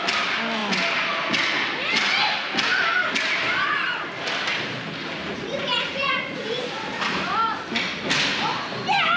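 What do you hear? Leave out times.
Youth ice hockey play in an indoor rink: repeated sharp clacks and thuds of sticks, puck and boards, with children's voices shouting and calling.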